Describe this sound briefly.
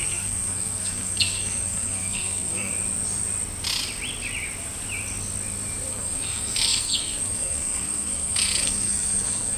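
Outdoor wildlife ambience: a steady high-pitched insect drone, like crickets, under scattered short bird chirps.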